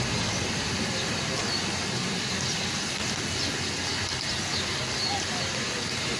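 A few sharp small clicks as the plastic chassis and wheels of a diecast toy car are handled and fitted together, the strongest about halfway and near the end, over a steady background hiss with faint high chirps.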